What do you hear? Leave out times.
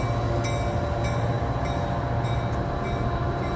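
WeGo Star diesel commuter train with bilevel passenger cars rolling past, a loud, steady low drone of engine and wheels on rail.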